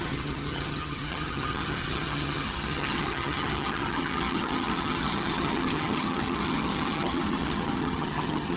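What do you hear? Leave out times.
Steady engine running sound for a toy RC crawler bulldozer.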